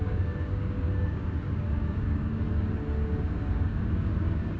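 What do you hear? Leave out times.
A car driving at steady speed: a constant low rumble of engine and road noise.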